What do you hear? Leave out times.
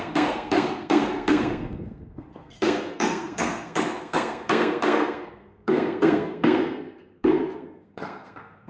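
Hammer nailing together a plywood-and-timber wooden crate.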